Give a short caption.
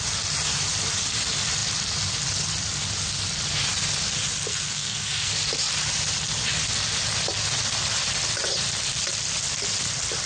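Chopped tomatoes and onions sizzling in hot oil in a steel karahi over a wood fire.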